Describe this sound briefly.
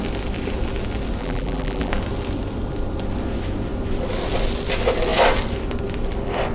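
Mushroom-walnut burger patties sizzling faintly on an electric griddle.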